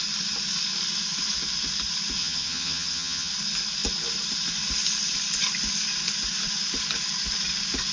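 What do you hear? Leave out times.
Steady sizzling hiss of fish cooking in a frying pan beside a portable gas stove, with light scattered clicks of chopsticks against the pan.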